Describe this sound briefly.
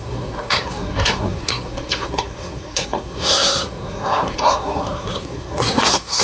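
Close-miked eating sounds: chewing and wet lip smacks on a mouthful of seafood-boil food.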